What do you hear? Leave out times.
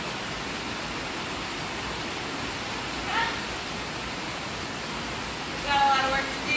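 Steady hiss of background noise, with a few short vocal sounds.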